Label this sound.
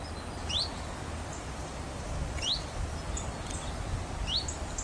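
bird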